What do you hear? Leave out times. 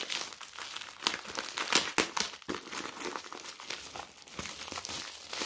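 Thin clear plastic wrapping crinkling and crackling as hands pull it open around a rolled canvas, in irregular bursts.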